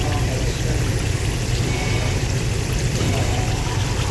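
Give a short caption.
Olive oil bubbling steadily around potatoes, garlic and rosemary as they confit in a stovetop pan: a continuous fizzing with fine crackles. A low steady hum sits underneath.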